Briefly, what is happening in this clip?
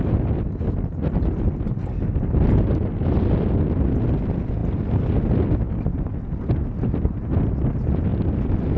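Wind buffeting the microphone: a steady low rumble that swells and dips with the gusts.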